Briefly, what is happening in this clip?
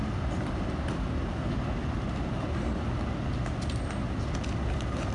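City street noise: a steady low rumble of traffic, with a few short sharp clicks scattered through it.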